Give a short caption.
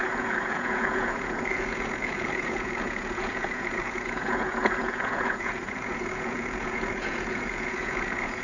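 Bicycle riding on a trail: a steady rolling noise runs throughout.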